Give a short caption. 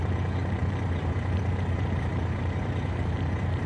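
Detroit Diesel Series 60 engine of a 2003 MCI D4500 coach, heard from on board, running with a steady low drone.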